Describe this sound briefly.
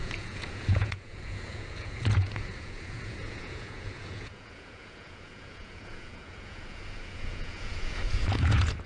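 Rushing whitewater of a high-volume river around a kayak, heard from close to the water, broken by sharp splashes as waves break over the boat and the camera.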